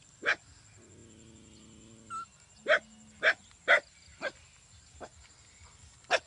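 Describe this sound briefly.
Short, sharp barking calls from an animal, repeated irregularly about a dozen and a half times, some in quick runs of three or four, over a steady low rumble.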